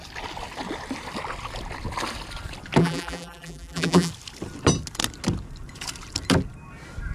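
A hooked trout being fought from a kayak: water and gear rustling, broken from about two and a half seconds in by several sharp thumps roughly a second apart.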